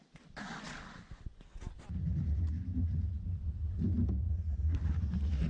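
Bicycle tyres rolling over the planks of a wooden boardwalk, a loud low rumble carried through the boards that builds as the bike comes close and passes right by.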